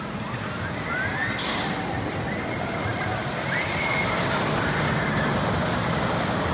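Hurler wooden roller coaster train rumbling along its wooden track, growing louder from about three and a half seconds in. A short, sharp hiss sounds about one and a half seconds in.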